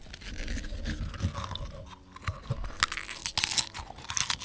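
Popcorn being chewed and crunched close to the microphones, scattered crunches at first, then many sharp crunches in quick succession through the second half.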